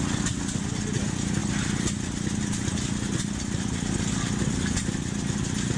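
Small antique stationary gas engine running steadily as it drives a can crusher, with a few light knocks over the low, fast engine rhythm.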